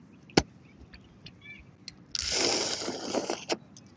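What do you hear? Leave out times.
Eating boiled crawfish: shells cracking and snapping between gloved fingers.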